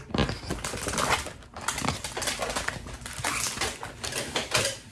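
Pages of a large picture book being turned and handled: paper rustling and crackling with many small ticks and taps.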